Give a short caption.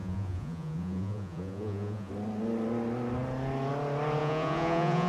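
Peugeot 206 RC rally car's four-cylinder engine revving hard on a gravel stage, its pitch climbing and dropping sharply again and again through gear changes and lifts as the car passes, over several edited passes.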